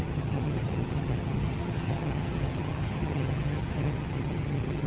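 Steady low rumbling outdoor background noise with no distinct tone or separate events.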